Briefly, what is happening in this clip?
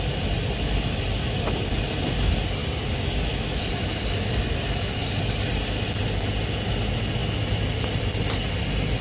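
Car driving slowly over a snow-covered street, heard from inside the cabin: a steady low rumble of engine and tyres, with a few brief knocks.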